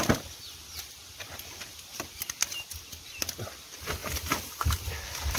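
Irregular wet slaps, clicks and rustles of live fish being picked out of a wet drag net and dropped into a woven plastic sack, with the fish flapping.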